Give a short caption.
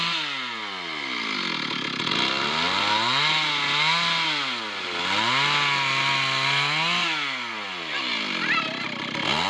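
Stihl two-stroke chainsaw ripping a log lengthwise into planks.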